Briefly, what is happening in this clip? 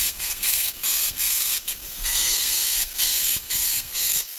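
Handheld angle grinder grinding the edges of steel horseshoe pieces, with many brief breaks in the sound. It is bevelling the joints so the welds can penetrate.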